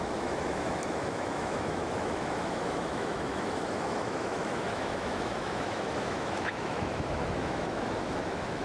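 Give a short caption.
Steady rush of the Smith River's flowing water.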